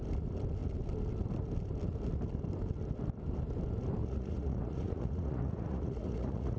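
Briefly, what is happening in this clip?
Steady wind rushing over the microphone of a handlebar-mounted camera on a moving bicycle, with road noise from the ride underneath.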